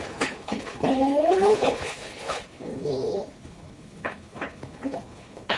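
A faint pitched call in the background that slides up in pitch about a second in, and a shorter one near three seconds. In the second half come light clicks of hard plastic miniature parts being handled and pressed together.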